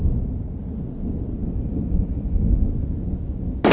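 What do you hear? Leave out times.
A low rumble.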